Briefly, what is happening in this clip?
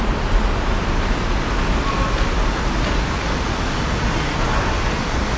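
Wind rumbling on an action camera's microphone over steady outdoor background noise, with no distinct events.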